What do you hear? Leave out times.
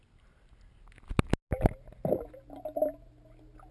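Pool water sloshing and gurgling against an action camera's waterproof housing as it goes under the surface.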